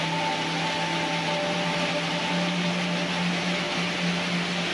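Heavy rain falling as a steady hiss, with rain drumming on corrugated metal roofing and dripping off the eave. A steady low hum runs underneath.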